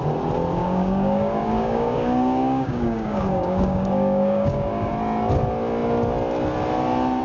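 Car engine accelerating hard, its pitch climbing for about three seconds, then a brief drop and recovery like a gear change, then pulling on at a steady high pitch and starting to fade near the end.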